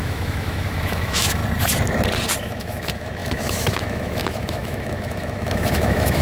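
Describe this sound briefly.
Semi truck's diesel engine running steadily, heard from inside the cab.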